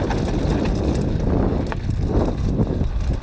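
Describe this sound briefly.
Downhill mountain bike ridden fast down a gravel trail, heard from a camera mounted on the rider: steady wind rush on the microphone with tyre rumble and rattling over the loose gravel.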